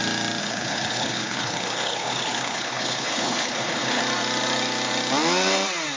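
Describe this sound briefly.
Gasoline chainsaw running fast just after starting on half choke.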